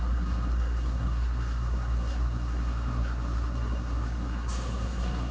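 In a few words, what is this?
railcar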